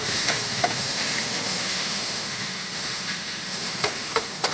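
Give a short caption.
Noodles and bean sprouts sizzling on a large shallow metal pan while a metal spatula scrapes and clacks against the pan as they are stir-fried.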